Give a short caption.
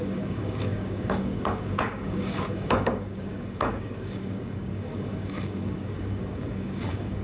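A large knife chopping fish into cubes on a cutting board.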